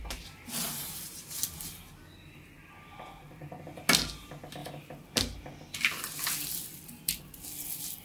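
A hand poking, scooping and squeezing crushed Orbeez water-bead gel and broken clear plastic shells on a plastic tray: a string of short, wet, crackling handling noises with several sharp clicks.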